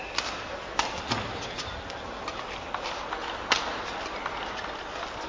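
Badminton doubles rally: rackets striking the shuttlecock in sharp cracks, the clearest about half a second, one second and nearly four seconds in, with the players' quick footwork on the court between them over a steady arena hum.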